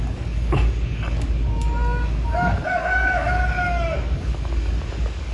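A rooster crowing once, faintly, starting about one and a half seconds in: a short rising opening and then a long held note that falls away at the end.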